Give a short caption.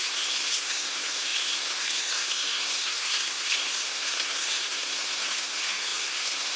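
Ants swarming over a pine-needle mound, heard close: a steady, dense, fine crackling rustle of countless tiny clicks, much like light rain.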